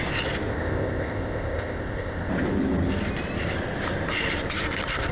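Wooden plywood drawer running on its undermount drawer slides, a steady rolling rumble, with a knock about two and a half seconds in and a few sharp clicks near the end.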